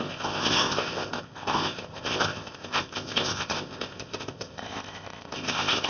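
Small clear plastic zip bags of diamond-painting drills crinkling and rustling as they are handled and laid down on a table, with irregular light clicks and taps.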